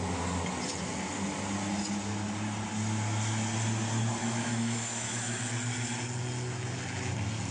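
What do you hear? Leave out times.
V6 banger race cars' engines running at racing speed around the oval, a steady, loud engine drone.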